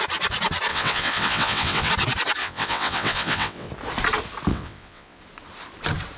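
Hand saw cutting through a fallen tree across a trail with rapid, even strokes, stopping about three and a half seconds in. A few sharp, loud knocks follow, the loudest about five and a half seconds in.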